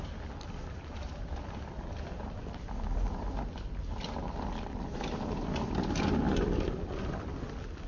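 Street ambience with traffic going by, louder for a couple of seconds about five seconds in as a vehicle passes, with a steady low rumble underneath.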